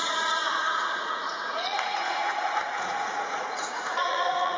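Basketball game in a gym: a ball bouncing on the wooden court under crowd and player hubbub, with two long, drawn-out shouts, one in the middle and one near the end.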